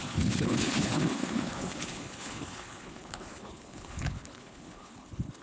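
Wind buffeting the camera microphone: a heavy low rumble in the first couple of seconds that gradually eases, with a couple of faint clicks later on.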